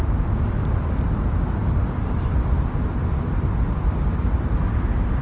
berlin: heinrich-von-kleist-park - the city, the country & me: rain drops
rain drops on dry leaves, distant traffic drone
the city, the country & me: february 15, 2014